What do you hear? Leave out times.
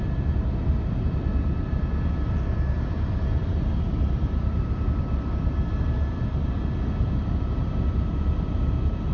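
Helicopter in steady cruise flight, heard from inside the cabin: rotor and turbine engine making a loud, steady low rumble with a fast flutter, with several steady high whining tones above it.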